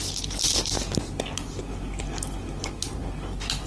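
Mouth sounds of a bite of soft sausage bread being chewed, heard close up: scattered small clicks and crackles, thicker in the first second and a half, then fainter chewing.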